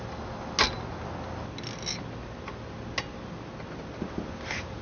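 Scattered metal clicks and clinks from a bicycle headset press being fitted through a head tube, its cups, washers and threaded rod handled by hand. A sharp click just under a second in is the loudest, with a small cluster of clinks near two seconds and lighter ticks after.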